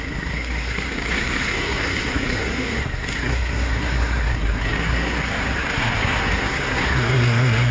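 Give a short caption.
Utility ATV's engine revving up and down as it is ridden.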